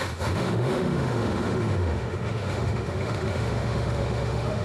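Rock-bouncer buggy engine revved hard under load while climbing a rock ledge. The pitch climbs and falls back about a second in, then holds at high revs.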